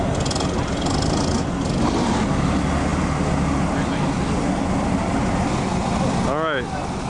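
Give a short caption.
Early brass-era car engines running with a heavy low rumble as the cars pull away one after another.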